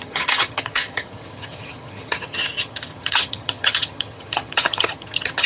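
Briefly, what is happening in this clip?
Small screwdriver working at the screws inside a plastic power-bank case: irregular sharp clicks and short scrapes of the metal tip on the screws and plastic as the parts are handled.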